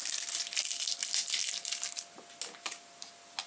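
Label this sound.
plastic tub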